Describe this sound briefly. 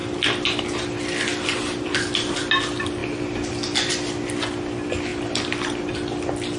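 People eating a meal, with scattered small clicks and taps of plates and utensils over a steady low hum.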